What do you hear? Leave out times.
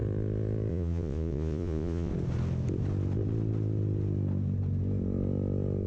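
Yamaha MT-15's single-cylinder engine running through an aftermarket Akrapovic exhaust, heard from the rider's seat while under way.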